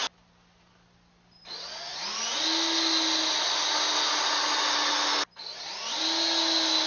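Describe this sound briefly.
Power drill driving 3-inch exterior screws through a 2x4 rung into a 2x8 support.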